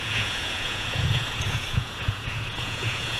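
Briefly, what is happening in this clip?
Water rushing and splashing around a kayak's bow as it rides small waves.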